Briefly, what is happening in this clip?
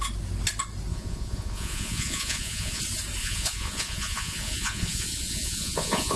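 Wooden spoon stirring chopped tomato and onion in a large nonstick pan: a run of light clicks and scrapes against the pan.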